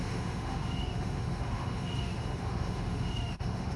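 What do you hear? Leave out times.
Steady running of a tractor engine with the PTO engaged, driving the seeder's electric power generation during a stationary seed-meter calibration.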